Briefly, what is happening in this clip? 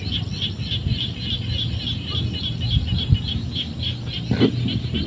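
A chorus of frogs calling, a dense, rapidly pulsing trill that goes on throughout.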